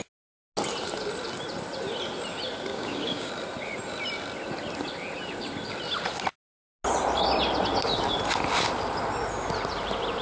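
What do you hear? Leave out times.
Outdoor countryside ambience: birds chirping and singing over a steady background rush.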